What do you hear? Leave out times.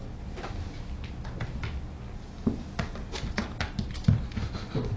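Cat playing on a wooden floor.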